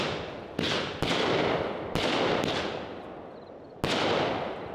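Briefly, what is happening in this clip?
A 10-shot, 200-gram consumer firework cake (Winda Cherry Bomber) firing.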